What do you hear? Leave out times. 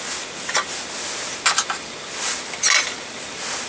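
Shotshell reloading press being worked and handled: scattered metallic clicks and clinks.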